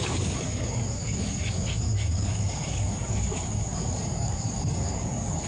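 Insects chirring steadily as one continuous high, thin tone, with a faint low rumble underneath.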